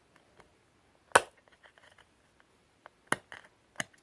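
Sharp clicks and snaps of hard plastic as fingers work at the little door of a plastic toy house, three louder clicks with faint ticks between, the loudest about one and a half seconds in.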